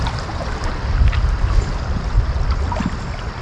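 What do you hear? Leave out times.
River current running over a shallow rocky run, a steady rush of water with a low, uneven rumble underneath.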